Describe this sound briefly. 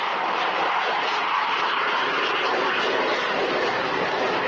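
Fast military jet flying overhead.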